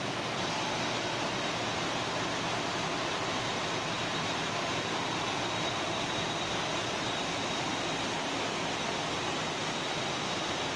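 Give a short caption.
Steady, loud rushing noise from a running fish-processing line: water sprays in a washing tunnel and the machinery driving the conveyors, with a faint, steady high whine.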